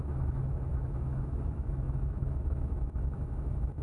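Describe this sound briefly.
A car's engine and road noise heard from inside the cabin while driving slowly along a street: a steady low drone, with a constant high-pitched whine over it.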